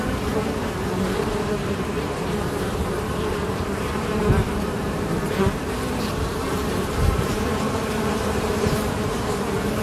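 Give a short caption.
Honey bees buzzing at a busy hive entrance: a steady hum of many wings, with a few brief louder moments. The bees are foraging heavily for pollen.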